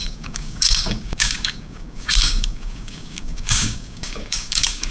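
Metal shells being loaded into the cylinder of a full-metal King Arms gas airsoft revolver: a series of sharp metallic clicks at irregular spacing, coming closer together near the end.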